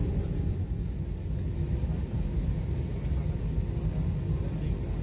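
Cabin noise of an Airbus A320neo rolling on the runway: a steady low rumble from the engines and wheels, with a faint hum that comes and goes and a faint click near the end.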